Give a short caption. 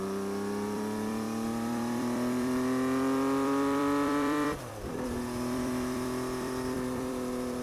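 Honda CBX1000's air-cooled inline-six engine through a loud aftermarket Marving exhaust, accelerating hard: the pitch climbs.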